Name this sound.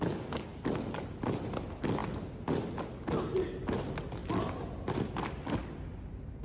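marching footsteps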